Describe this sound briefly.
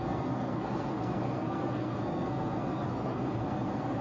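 Steady cabin noise of a Boeing 747-400 in flight: the constant rumble of its General Electric turbofans and the airflow past the fuselage, heard from a window seat near the wing.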